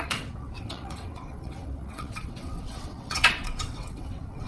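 A few faint ticks of a reed hook and yarn against the metal wires of a loom's reed during sleying, the clearest about three and a half seconds in.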